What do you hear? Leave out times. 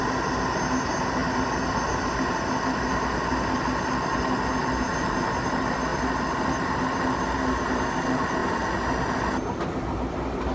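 Lathe running with a boring bar cutting inside a steel tube: a steady machining noise with a high ringing tone.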